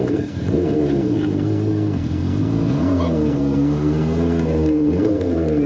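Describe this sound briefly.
Sport quad (ATV) engine revved hard again and again, its pitch rising and falling as the throttle is blipped while the quad is ridden on two wheels.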